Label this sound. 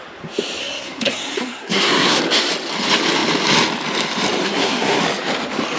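plastic bag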